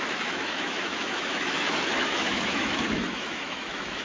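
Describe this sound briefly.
Heavy tropical rain falling steadily.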